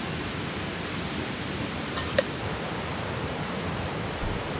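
Steady rushing of a mountain stream, with one short click about two and a half seconds in.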